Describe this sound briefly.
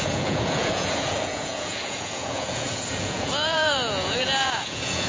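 Double-stack intermodal freight cars rolling past close by: a steady rumble of steel wheels on rail with clickety-clack, and thin high wheel squeal at times.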